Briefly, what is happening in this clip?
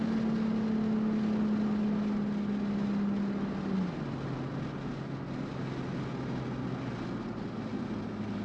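A sports car engine under way, accelerating hard with its note climbing in steps and briefly dipping at gear changes.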